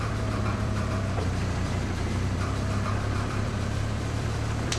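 Four-wheel-drive engine idling steadily during a mud-bog recovery, with a short sharp click near the end.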